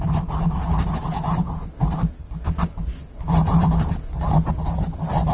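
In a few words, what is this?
pencil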